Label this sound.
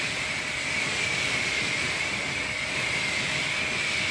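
pressure washer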